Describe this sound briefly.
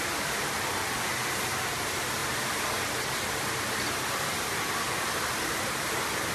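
Steady rush of a thin, fast sheet of pumped water flowing up the slope of an indoor surf simulator (wave machine); an even, unbroken noise with no pauses.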